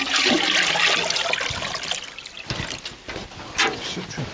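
Water pouring from a galvanised bucket into an aluminium milk churn, a loud rush for about two and a half seconds that then tails off. A single sharp knock follows near the end.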